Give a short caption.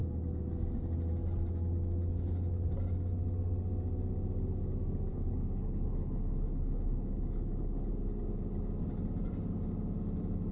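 Onboard a moving ADL Trident double-decker bus with a ZF automatic gearbox: the diesel engine drones loudly as the bus drives along, its pitch rising and falling with acceleration and gear changes. Occasional sharp rattles from the bodywork are heard.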